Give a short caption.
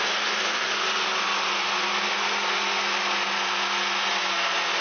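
Suzuki 4x4's engine revving hard with its wheels spinning in deep mud as it is hauled out on a tow line.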